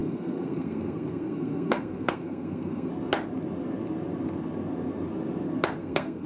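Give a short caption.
Small hammer striking a thin hot steel rod on a small hand-forged, hardened steel Viking-style anvil. It starts with a few single blows.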